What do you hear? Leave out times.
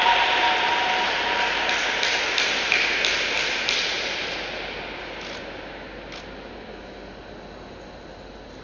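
Spectators cheering and clapping.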